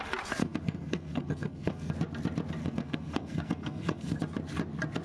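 Aztec dance rattles shaking: dancers' seed-pod ankle rattles (ayoyotes) and a hand rattle in a dense, fast clatter over a steady low throb.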